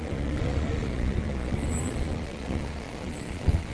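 Steady low rumble of city road traffic, with a short thump near the end.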